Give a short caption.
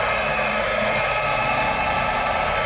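Electric hand mixer running at a steady speed, a constant motor whine over the sound of its beaters whisking cake batter as melted margarine is mixed in.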